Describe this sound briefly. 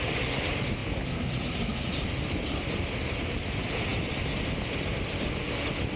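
Steady wind rush on the microphone of a camera mounted on a large off-road RC car, with the car running over loose desert sand underneath.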